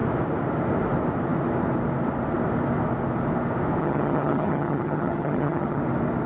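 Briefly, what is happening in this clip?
Steady in-flight drone of a Boeing 737-900ER's CFM56-7B turbofan engines and rushing airflow, heard inside the cabin at a window seat beside the engine, with a low steady hum under the rush.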